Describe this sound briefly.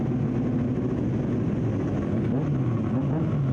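Midget race car engine revving while the car stands still, its pitch climbing and dropping in repeated blips of the throttle.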